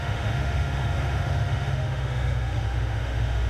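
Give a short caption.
Single-engine light aircraft's piston engine and propeller heard from inside the cockpit, running steadily on final approach.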